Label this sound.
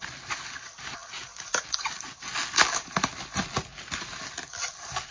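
bubble wrap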